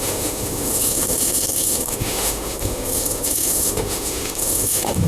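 Drained, soaked rice poured from a bowl into an aluminium pot of boiling masala water: a hissing patter of grains sliding and splashing in, with a couple of light knocks near the end. A faint steady hum runs underneath.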